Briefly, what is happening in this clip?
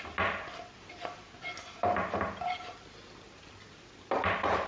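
Clinks and scrapes of metal cookware as chicken tikka is scraped out of a frying pan into a stainless steel pot. Scattered knocks.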